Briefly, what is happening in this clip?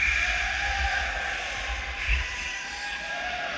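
Hockey skate blades hissing and scraping on rink ice as the skater wearing the camera moves, over a steady low rumble.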